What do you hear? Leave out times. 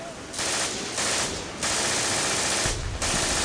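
Battle ambience built from recordings of real World War II guns: scattered shots and short machine-gun bursts.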